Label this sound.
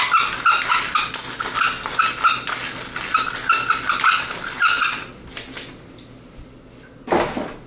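pepper mill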